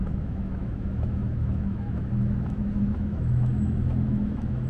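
City street traffic, with a motor vehicle's engine running close by as a steady low hum that wavers slightly in pitch.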